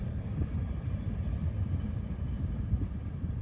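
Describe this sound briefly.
A train passing on the line.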